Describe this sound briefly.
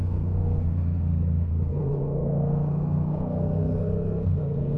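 Yamaha R7 motorcycle with a TOCE full-system exhaust running loudly.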